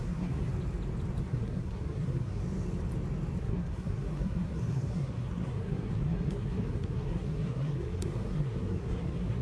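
Steady low road and engine rumble heard inside a moving car.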